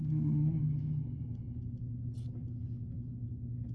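Steady low hum, with a short louder steady tone lasting about a second near the start and a faint click around the middle.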